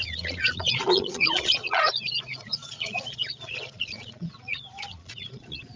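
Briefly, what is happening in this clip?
A brood of francolin chicks calling constantly with short, high chirps and peeps while pecking and scratching at loose soil and feed, with many small ticks and clicks.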